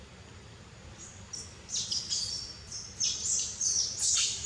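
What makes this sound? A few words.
bird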